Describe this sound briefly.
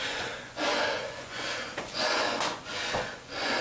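A man breathing hard after a high-intensity exercise interval, winded and recovering.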